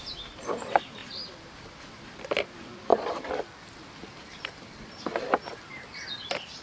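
Thick homemade melon syrup being spooned through a plastic funnel into a glass jar: scattered soft plops and scrapes with a few sharp clinks, and small birds chirping in the background.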